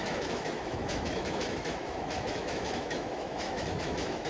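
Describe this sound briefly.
R188 subway train pulling into an elevated station.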